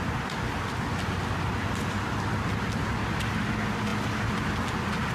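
Steady low hum of outdoor background noise with a few faint, scattered clicks.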